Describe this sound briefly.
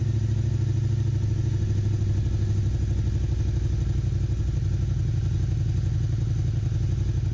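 Suzuki SV650 V-twin idling steadily through a Yoshimura Alpha slip-on exhaust.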